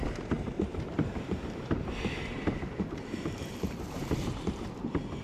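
Choppy ocean water sloshing and slapping irregularly against a kayak hull, with wind rumbling on the microphone.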